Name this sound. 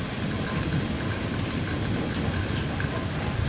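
thunderstorm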